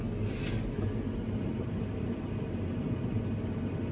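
Fendt tractor's diesel engine idling steadily at a standstill, a low even hum heard from inside the cab.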